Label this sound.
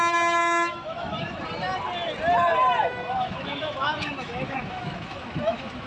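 vehicle horn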